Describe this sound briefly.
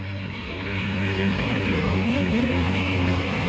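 A train gives a short toot on its horn.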